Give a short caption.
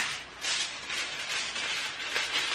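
Sheet of regular aluminium foil crinkling and crackling irregularly as it is handled and folded.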